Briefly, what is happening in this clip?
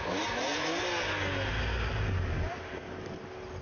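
Car engine revving up as it accelerates.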